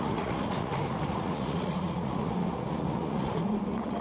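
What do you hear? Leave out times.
San Francisco cable car running on its line: a steady rumble and rattle of steel wheels on the rails and the moving cable in the slot.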